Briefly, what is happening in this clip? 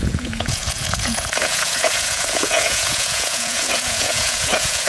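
Food frying in hot oil in a pan.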